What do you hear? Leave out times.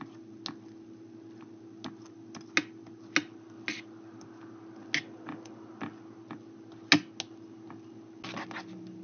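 Plastic squeeze bottle of mayonnaise being handled.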